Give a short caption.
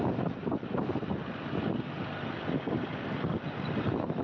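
Wind buffeting the microphone at the open side window of a moving vehicle, over the vehicle's engine and road noise. The loudness rises and falls unevenly throughout.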